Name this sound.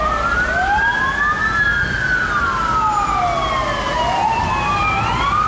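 siren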